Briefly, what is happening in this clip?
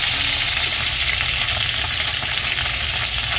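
Whole fish sizzling in hot oil in a frying pan over a wood fire: a steady, crackling frying hiss.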